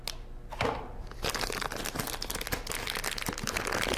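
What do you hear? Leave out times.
Plastic wrapping of a new laptop battery crinkling and crackling as it is pulled open by hand.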